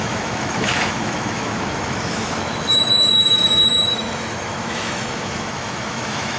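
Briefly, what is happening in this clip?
Hong Kong double-decker electric tram heard from inside its upper deck.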